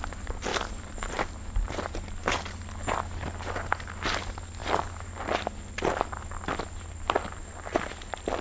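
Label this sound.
footsteps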